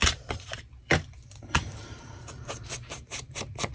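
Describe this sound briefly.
Light clicks and taps of small craft supplies being handled on a work table.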